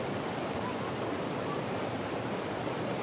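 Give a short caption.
Steady rushing of flowing water, an even hiss-like noise that does not change.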